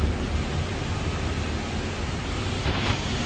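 Car wash bay equipment running: a steady hiss over a low hum.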